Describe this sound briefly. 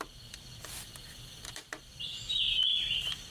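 Nature-sound modes of a clock radio playing through its small built-in speaker as its buttons are pressed. Short bird-like chirps come first.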